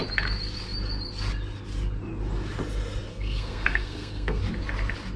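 A cloth sock rubbing along a motorcycle drive chain, with scattered light clicks of the chain links, as the chain is wiped clean of cleaning agent before lubing. A thin, steady high tone sounds for about a second near the start, over a low steady hum.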